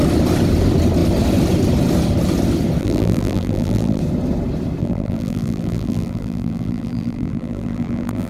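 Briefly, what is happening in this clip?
Interior of a London Underground S7 Stock train running between stations: a steady rumble of the wheels on the track with a constant low hum.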